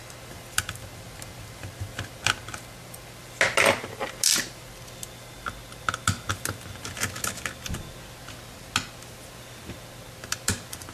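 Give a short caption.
Irregular small clicks, taps and light clatters of fingers and a metal tool on the plastic and metal parts of a Dell XPS 13 9365 laptop being taken apart at its battery.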